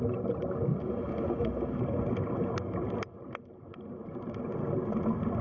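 Underwater ambience: a low, churning rumble of water with scattered sharp clicks. It drops away suddenly a little past halfway, then builds back up.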